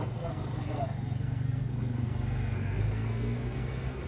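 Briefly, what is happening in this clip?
A motor vehicle engine running steadily.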